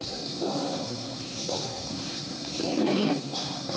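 A man's short, low vocal sounds without words, the loudest about three seconds in, over steady room hiss. A sharp click comes just after the start.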